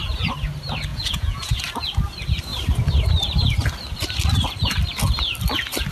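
Chickens and chicks calling in a rapid, continuous stream of short, high, falling peeps, with low uneven rumbling underneath and a few sharp crackles.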